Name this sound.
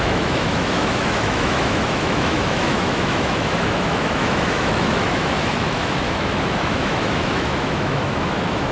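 river rapids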